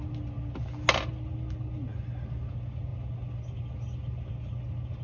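A steady low mechanical hum in the room, with a thin steady tone for the first two seconds and a single sharp click about a second in.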